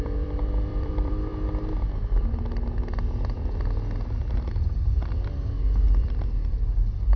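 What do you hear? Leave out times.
Renault Clio V6's mid-mounted 3.0-litre V6 heard from inside the cabin under hard acceleration: the engine note climbs, drops back at each gear change and climbs again, and falls away where the car slows for corners. A constant low road rumble runs underneath.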